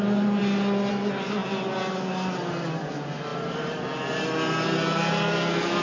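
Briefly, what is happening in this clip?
Several racing karts' two-stroke engines buzzing as the pack laps the circuit.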